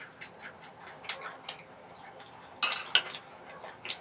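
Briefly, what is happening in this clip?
Light clicks and taps of wooden chopsticks and a metal spoon against ceramic plates, irregular.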